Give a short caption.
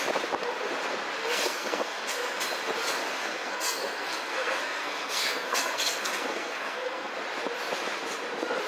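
Freight train of covered hopper cars rolling past, its steel wheels making a steady rolling noise broken by irregular clicks as they cross rail joints.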